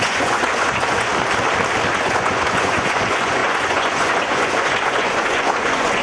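Audience applauding: dense, steady clapping that breaks out all at once and holds at full strength.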